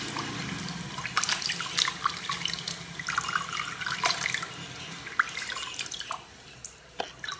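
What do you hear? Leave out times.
Water splashing and dripping into a plastic basin as a hand scoops it over a newborn monkey being bathed, in irregular little splashes and drips.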